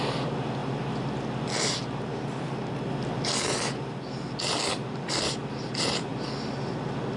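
A man slurping instant ramen noodles in several quick, noisy slurps, about six in all, over a steady low hum.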